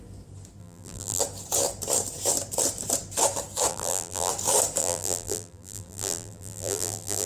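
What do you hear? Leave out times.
Cloth rubbing over a laptop's lid, wiping off foam cleaner.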